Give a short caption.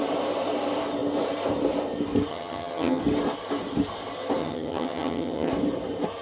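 Wet-and-dry vacuum running steadily with a constant motor hum, sucking water and waterlogged expanding foam out of a boat's flooded bilge through a wide hose.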